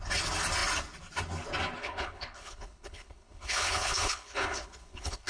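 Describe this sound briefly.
A deck of cards being shuffled by hand.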